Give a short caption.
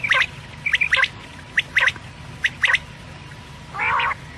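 Recorded quail (batair) calls: many short, sharp notes, often in quick pairs or runs.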